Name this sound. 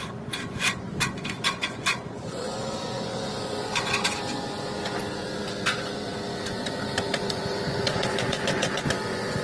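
air compressor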